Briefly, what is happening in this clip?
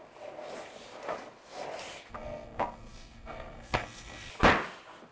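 Chimney inspection camera knocking and scraping against the clay flue tile as it moves through the flue: irregular knocks and clatters over a steady hiss.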